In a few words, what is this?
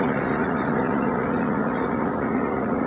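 asphalt paver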